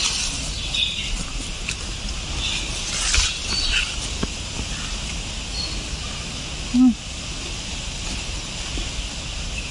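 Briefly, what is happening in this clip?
Rural outdoor ambience: scattered short bird chirps over a steady low rumble.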